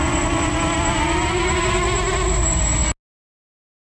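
Quadcopter's electric motors and propellers buzzing steadily as it hovers overhead on a 4S battery, the pitch rising a little in the middle. The sound cuts off suddenly about three seconds in.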